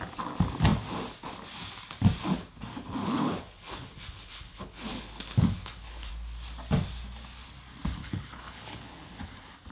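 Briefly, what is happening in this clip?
A large latex balloon being handled: irregular rubbing and squeaking of the rubber against hands and fur, with soft knocks.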